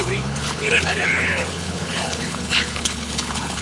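Heavy touring motorcycle's engine revving up at the start and then holding a steady raised drone under load, as the stuck bike is pushed up a loose dirt slope. Voices call out over it.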